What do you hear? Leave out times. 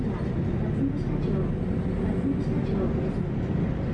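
A city bus running along the road, heard from inside the cabin: steady engine and road noise.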